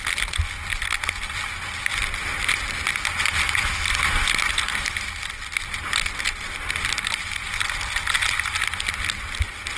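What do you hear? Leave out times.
Skis sliding and scraping over packed snow on a steady downhill run: a continuous hiss dotted with fine crackles, over a low wind rumble, heard through an action camera's waterproof housing.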